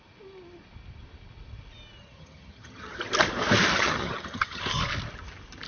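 Water splashing and sloshing in an inflatable paddling pool as a person lowers herself into it. The splashing starts about three seconds in, is loudest just after it starts, and swells again near the end.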